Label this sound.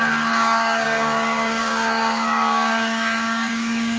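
drill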